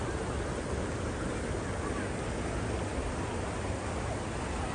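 River water rushing and splashing over a concrete edge, heard close up as a steady, even rush that does not change.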